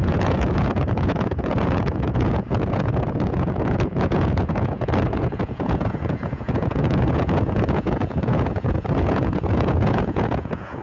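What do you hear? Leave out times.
Loud wind rushing over the microphone together with the road noise of a vehicle travelling at speed.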